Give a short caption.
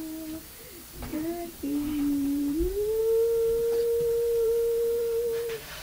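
A young voice humming a wordless tune on a voice-memo recording: short held notes with little slides between them.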